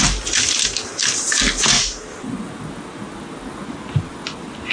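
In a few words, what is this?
knife cutting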